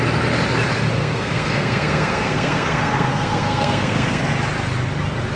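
A motor vehicle passing on a road: a steady rush of engine and tyre noise that eases off near the end.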